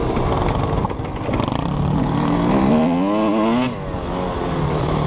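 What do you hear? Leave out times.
Suzuki RM 125 two-stroke motocross bike engine at full throttle, its pitch climbing again and again through the gears and falling back between the pulls, with wind noise over the microphone.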